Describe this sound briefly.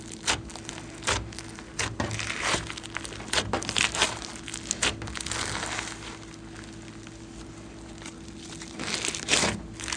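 Glossy slime mixed with foam beads being kneaded, squeezed and stretched by hand, giving dense runs of sticky crackles, clicks and small pops, with two short quieter lulls.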